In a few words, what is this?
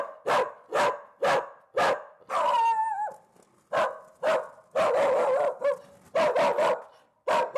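dog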